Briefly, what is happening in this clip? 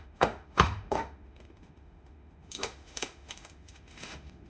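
A series of irregular sharp taps, in two runs with a lull between.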